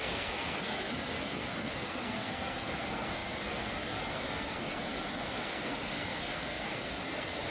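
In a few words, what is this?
wind and surf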